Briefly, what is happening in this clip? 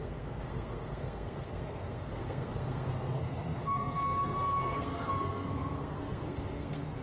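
Steady low drone of a diesel truck heard from inside its cab in slow stop-and-go traffic.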